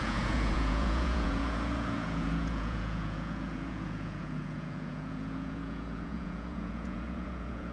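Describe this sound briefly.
Audi S3 Sportback's 2.0-litre turbocharged four-cylinder engine and exhaust heard from outside the car as it drives by and accelerates, in several short clips cut together with changing engine pitch.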